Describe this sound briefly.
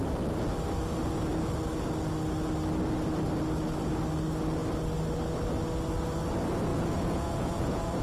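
Scratch-built radio-controlled airplane's motor and propeller running steadily, heard from on board the plane in flight, with a constant rushing noise underneath. The drone holds a steady pitch that wavers slightly up and down.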